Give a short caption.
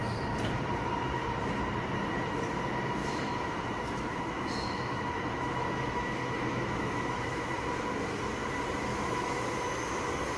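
MTR M-Train running through a tunnel, heard from inside the passenger car: a continuous rumble of wheels on rail with a steady whine.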